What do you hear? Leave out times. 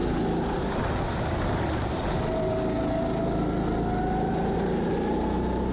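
Go-kart engines running at race pace, loud and continuous, their pitch repeatedly rising and falling as the karts accelerate and back off.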